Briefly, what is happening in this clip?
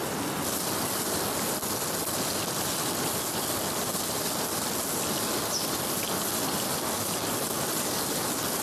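River water flowing steadily, a constant rushing.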